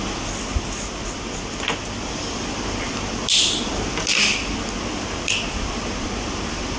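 A few sharp plastic clicks against quiet room tone, the clearest three between about three and a half and five and a half seconds in, from felt-tip markers and their caps being handled, capped and set down.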